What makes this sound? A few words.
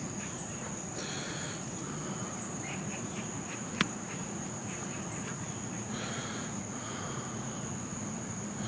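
insects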